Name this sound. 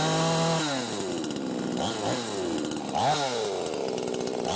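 chainsaw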